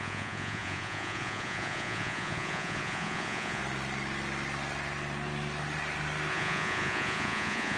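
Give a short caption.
Modified Swaraj tractor's diesel engine working flat out against a tug-of-war chain.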